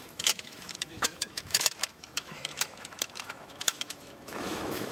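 Irregular sharp clinks and knocks of metal camping gear being handled and struck together, then a steady rustling from about four and a half seconds in.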